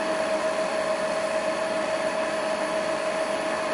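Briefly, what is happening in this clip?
Wood lathe running with a steady motor whine.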